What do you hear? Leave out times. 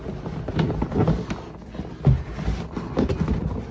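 Cardboard boxes being handled: a boxed espresso maker scraping, bumping and knocking against the walls of its cardboard shipping carton as it is worked loose and lifted out.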